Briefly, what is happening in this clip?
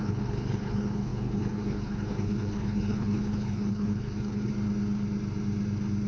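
Castlegarden XT190HD lawn tractor's engine running steadily with a low, even hum.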